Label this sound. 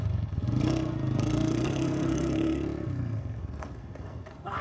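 motorcycle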